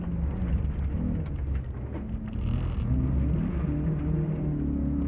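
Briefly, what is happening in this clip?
A small car's engine, heard from inside the cabin and driven hard on a dirt track, revving up and dropping back again and again through the corners, over a constant low rumble from the tyres and body, with a few sharp knocks.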